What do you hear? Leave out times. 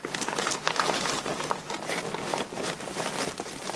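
Plastic bags and sacks rustling and crinkling as they are handled, in irregular bursts with scattered sharp clicks and knocks.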